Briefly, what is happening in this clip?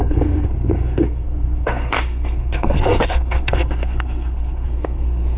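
Close handling noises from a jar of chicken bouillon powder and a camera being moved and set down.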